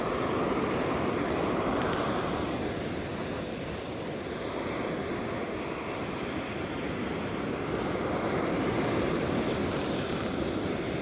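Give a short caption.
Ocean surf breaking and washing up a sandy beach, mixed with wind buffeting the microphone.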